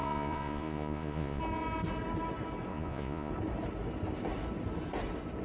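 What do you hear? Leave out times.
Moving ICF passenger train heard from on board: a steady rumble with wheels clicking and clattering over rail joints.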